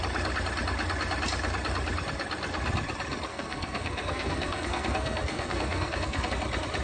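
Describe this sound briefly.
Single-cylinder Honda motorcycle engine running at idle with its clutch cover off, the clutch basket spinning exposed, with a fast, even mechanical clatter. The basket is warped, which the mechanic blames for the clutch grabbing and jerking.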